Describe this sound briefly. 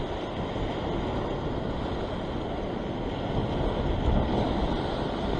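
Sea waves washing and breaking over a rock ledge, with wind buffeting the microphone.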